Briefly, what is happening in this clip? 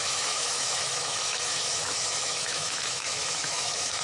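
Sliced onions sizzling in hot oil in an aluminium pressure cooker, with a few light clicks of the metal spoon against the pot.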